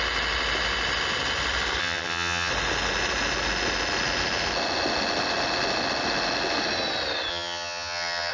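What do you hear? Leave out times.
Radio-controlled model tractor pulling a loaded trailer through sand, its drive giving a steady mechanical hum and whine.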